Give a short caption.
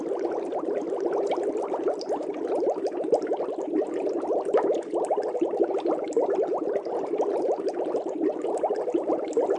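Aquarium air bubbles rising through water: a steady, dense bubbling that does not change.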